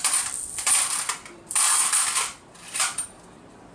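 Five-rupee coins dropped into a small hanging steel vessel, rattling and clinking in two bursts of about a second each, then a brief third clink.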